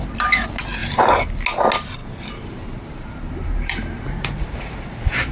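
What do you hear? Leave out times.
A metal spoon clinking and scraping against a bowl as it scoops raw chicken mince.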